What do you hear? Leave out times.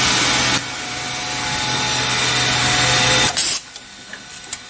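Automatic lock-cylinder rotor machining machine working brass rotors: spindles drilling pin holes and milling slots, a steady machine hum with sharp mechanical clicks now and then.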